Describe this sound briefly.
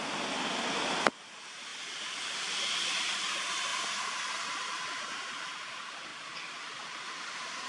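Steady rushing outdoor background noise with no clear single source.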